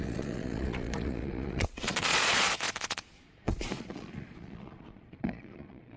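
A 5-inch canister shell firework in the air: a steady hiss for about two seconds, then a sharp bang followed by about a second of loud, dense crackling, and a single louder report about three and a half seconds in, with a few faint pops after it.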